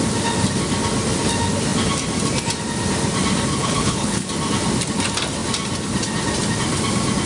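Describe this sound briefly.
Flip-flop screen in an RDF waste plant running: a loud, steady mechanical rumble with a fast rattle as the shredded plastic waste is shaken across the screen deck.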